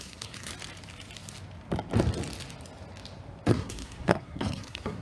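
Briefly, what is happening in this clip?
A rolling pin rolled back and forth over greaseproof paper on a stainless steel worktop, flattening butter. Irregular knocks as the pin is pressed and set down, with paper crinkling.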